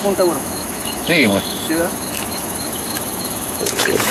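Night crickets chirping steadily in a high, evenly pulsing trill. Short murmured voice fragments come at the start and about one and a half seconds in, and a couple of sharp knocks come near the end.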